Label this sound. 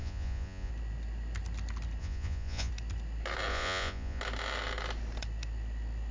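computer keyboard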